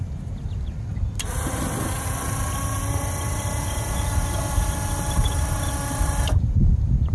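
A salvaged 1980s Ford truck worm-gear motor gives a steady whine as it slowly lowers a gravity-fed chicken coop door. It starts abruptly about a second in and cuts off suddenly near the end, as the door reaches its closed limit switch. A low, uneven rumble runs underneath.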